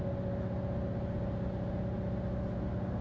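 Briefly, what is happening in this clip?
Mitsubishi Fuso LKG-MP37FKF city bus running, its diesel engine and drivetrain heard steadily.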